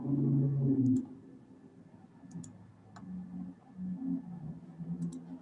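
Near quiet with a few faint, sharp clicks spread through it, and a low steady hum that cuts off about a second in.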